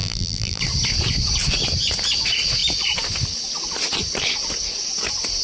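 Steady high-pitched chirring of insects, with scattered footsteps and a low rumble that dies away about three and a half seconds in.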